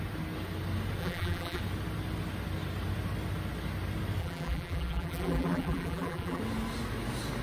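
Mercedes-Benz Arocs rear-loader garbage truck's diesel engine running steadily while the truck stands still, with a short louder noise about two-thirds of the way in.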